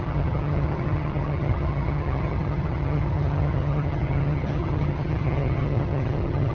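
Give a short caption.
Steady cabin noise inside a 500 Series Shinkansen car: a continuous low rumble of the running train, with a faint steady high tone.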